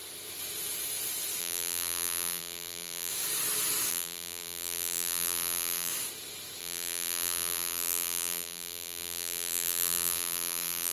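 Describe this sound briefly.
Belt grinder running while a Kh12MF steel knife blade, clamped in a grinding jig, is passed back and forth across the abrasive belt to rough-grind its bevels.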